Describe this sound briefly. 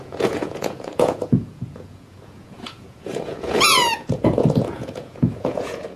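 Heaps of small rubber ducks rattling, knocking together and tumbling as a beagle roots through them and bites at them.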